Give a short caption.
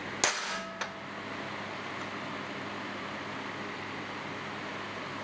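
Ball-peen hammer tapping a punch on steel armor plates: sharp metal taps in a few clusters, some leaving a brief ring.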